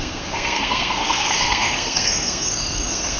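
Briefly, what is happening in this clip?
Forest ambience.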